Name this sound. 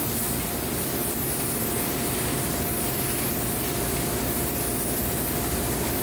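spray gun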